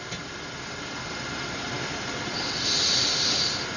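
Steady hiss of a man's open microphone during a pause in speech. Near the end, a single breath of about a second is heard through the nose into the microphone.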